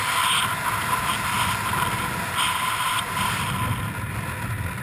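Wind rushing over the microphone of a camera worn by a skydiver descending under an open parachute canopy: a steady rush that swells a little now and then.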